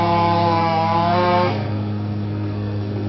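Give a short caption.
Stihl MS 661 two-stroke chainsaw with a 36-inch bar running at high revs through a cut in a tree trunk.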